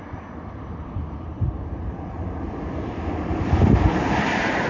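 Wind gusting on the microphone, with a road vehicle passing close by: its tyre noise swells from about two and a half seconds in and stays loud to the end.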